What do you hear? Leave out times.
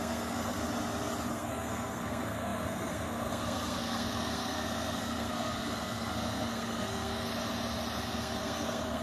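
Diesel engines of a New Holland 8060 combine harvester and a Sumitomo excavator running together, a steady, even drone.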